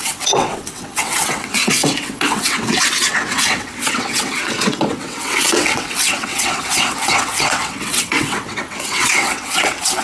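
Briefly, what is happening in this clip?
Metal spoon stirring a wet paste in a small stainless steel bowl: irregular clinks and scrapes of the spoon against the bowl, over and over.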